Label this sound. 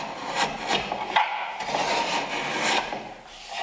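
hand plane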